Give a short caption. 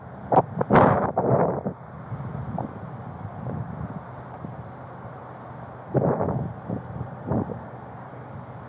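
Steady street noise with wind on a body-worn camera's microphone, broken by short bursts of indistinct voices.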